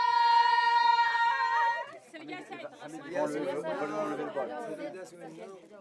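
A high-pitched voice, likely a woman's, holds one long, steady note and breaks off about two seconds in. Then several people chatter over one another.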